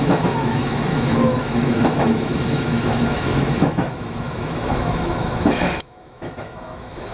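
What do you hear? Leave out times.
Electric train running along the rails, heard from inside at the front: the wheels rumble over the track and squeal on curves.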